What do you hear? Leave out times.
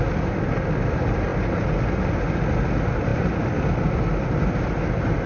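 Steady road and engine noise inside a car's cabin while driving down a highway.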